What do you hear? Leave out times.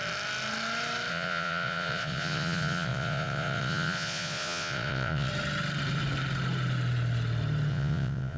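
BMW E92 M3's V8 running through a Fi Exhaust valved system with catless pipes and an X-pipe while the car is driven, its engine note rising and falling with engine speed.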